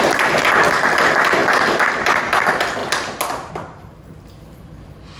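Applause from a small group of people, starting at once and dying away about three and a half seconds in.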